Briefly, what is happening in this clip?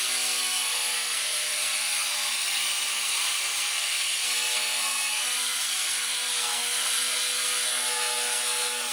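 Corded DeWalt angle grinder with a cut-off disc running at full speed and cutting through a skid plate. It gives a steady high whine, and its pitch sags and recovers a few times as the disc bites under load.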